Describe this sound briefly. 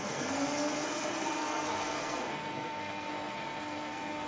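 Hydraulic power unit of a CNC press brake, an electric motor driving the pump, running with a steady hum made of several held tones.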